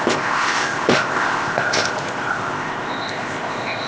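Steady outdoor background hiss with three short, sharp clicks about a second apart.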